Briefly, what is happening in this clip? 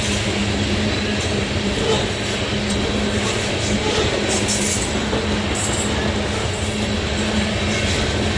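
Loaded coal train's gondola cars rolling past at close range: a continuous rumble and clatter of steel wheels on the rails.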